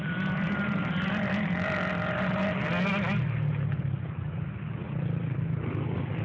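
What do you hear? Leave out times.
Off-road enduro racing engines running and revving, rising and falling in pitch.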